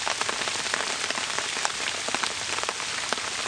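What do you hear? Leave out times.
Steady rain falling on bamboo leaves, a dense even patter of drops.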